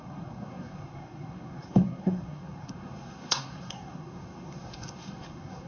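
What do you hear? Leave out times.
Skincare bottles knocking and clinking as they are set down on and picked up from a hard shelf: about six short, sharp knocks, some in close pairs, over a low steady hum.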